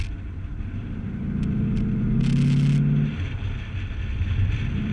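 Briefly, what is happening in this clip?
A C6 Corvette's V8 pulling in several stretches of throttle, heard from the hood with a steady pitch in the longest pull, under constant wind noise on the hood-mounted camera's microphone.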